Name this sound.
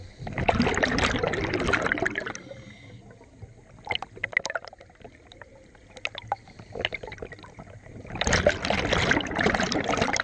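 scuba bubbles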